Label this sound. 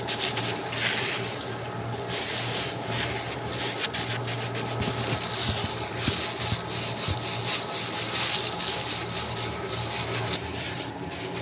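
dough rolling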